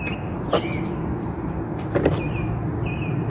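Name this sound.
trunk panel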